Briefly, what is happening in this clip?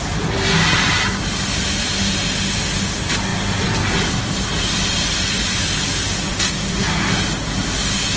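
Fiber laser tube cutting machine cutting square steel tube.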